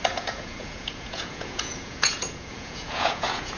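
Small metal parts being handled on a bench: light clicks, then a sharp double clink a little past halfway as a metal drive hub is slid off a motor shaft and set down.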